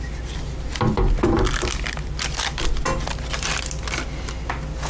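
Handling noise from an LED light bar fitted with mounting brackets, set down on a work surface with a dull thump about a second in, followed by light clicks and crinkling.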